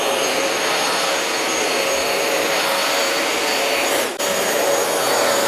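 Bissell ProHeat 2x Revolution Pet Pro upright carpet cleaner running on its max clean setting: a steady suction whine and rush of air, briefly dipping about four seconds in.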